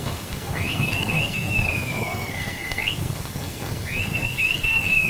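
Two identical whistled phrases about three seconds apart. Each is a few short rising notes followed by a long, slowly falling tone that flicks up sharply at the end, over a low rumble.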